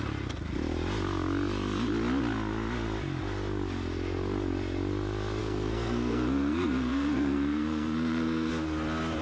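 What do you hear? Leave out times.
KTM 450 dirt bike's four-stroke single-cylinder engine revving up and down as it is ridden hard over a rough dirt track.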